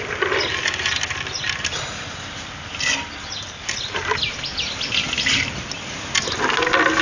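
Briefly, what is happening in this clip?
Dried maize kernels rattling as they are handled and dropped into a clay pot, with water poured in from a steel bucket.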